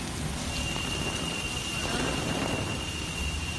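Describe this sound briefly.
Heavy rain pouring onto a flooded street: a steady hiss, with traffic driving through the water.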